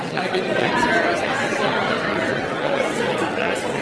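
Many people talking at once in a large hall: steady, overlapping audience chatter with no single voice standing out.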